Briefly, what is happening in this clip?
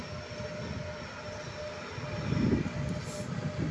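EP1 AC electric locomotive hauling a passenger train as it approaches along the platform.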